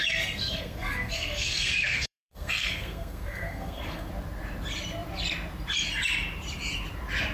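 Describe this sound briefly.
Birds chirping and squawking in short, irregular calls, some gliding down in pitch.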